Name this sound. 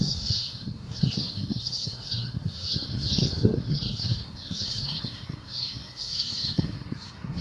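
birds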